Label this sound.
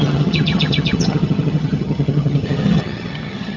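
birds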